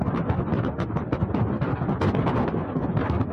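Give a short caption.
Wind rushing and buffeting on the microphone at the open side window of a vehicle driving at speed, over road noise.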